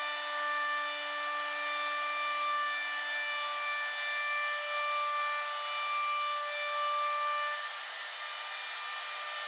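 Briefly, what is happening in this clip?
Router spindle of a Lee Hyun multi-wood machine cutting a moulding profile along the edge of a long wooden board: a steady high whine over the rushing noise of the cut.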